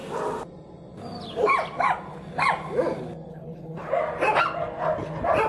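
Dogs in shelter kennels barking, a string of about eight short barks in clusters with brief pauses between them.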